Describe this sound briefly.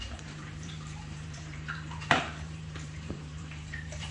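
Reef aquarium water circulation: a steady low pump hum and moving water.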